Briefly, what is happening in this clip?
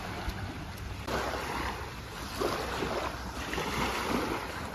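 Wind rumbling on the microphone.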